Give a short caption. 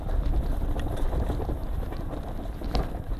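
Downhill mountain bike rolling fast over a rocky dirt trail: tyres crunching on loose rock and the bike rattling.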